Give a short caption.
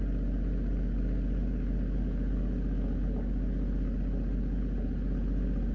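Harley-Davidson Pan America's 1250 V-twin with a Toce straight-through slip-on exhaust (muffler box removed), running loud at idle and blipped repeatedly.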